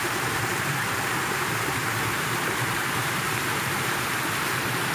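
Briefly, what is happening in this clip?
Waterfall rushing steadily over rock ledges and through a rocky channel, a dense even rush of white water.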